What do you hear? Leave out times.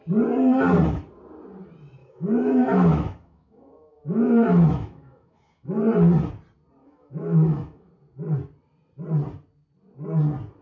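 Lion roaring bout.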